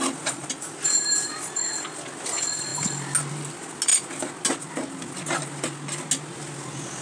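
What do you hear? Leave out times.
Spatula stirring a thick, wet vegetable mash in a pan, knocking and scraping against the pan in irregular clicks.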